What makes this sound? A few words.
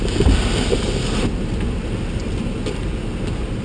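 vehicle cabin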